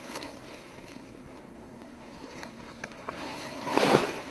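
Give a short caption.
Dry leaves and plastic sheeting rustling and swishing in several swells.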